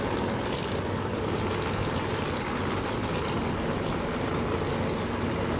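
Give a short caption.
Alcohol funny cars' methanol-burning V8 engines idling at the starting line: a loud, steady engine noise with no launch or rev-up.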